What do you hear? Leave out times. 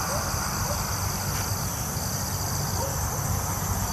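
Evening chorus of crickets and other insects: a steady, fast, high trilling that runs on without a break, faint, over a low steady rumble.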